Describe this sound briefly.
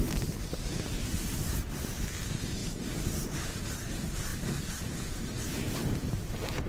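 Soft, close-up back-scratching sounds.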